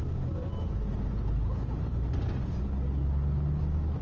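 Hakodate streetcar running along its track, heard from inside the car: a steady low hum of the motor and wheels on the rails, with a few sharp clicks and rattles about halfway through.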